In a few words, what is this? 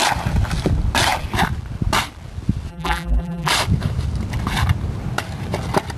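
shovel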